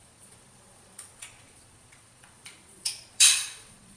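KED chest strap being fastened: a few light clicks of buckle and webbing, then one sharp snap about three and a half seconds in as the strap buckle latches.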